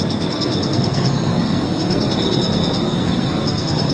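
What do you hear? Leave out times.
Several insects singing at once in short, rapidly pulsed high-pitched trills that repeat over and over, over a steady low background rumble.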